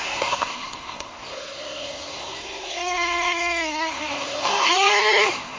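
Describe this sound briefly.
Small nitro engine of a radio-controlled touring car revving up and down as the car drives, its pitch rising and falling.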